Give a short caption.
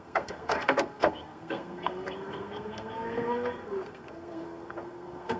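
Clicks and small rattles of a backup-camera cable's plug being fitted and screwed onto its socket on a trailer.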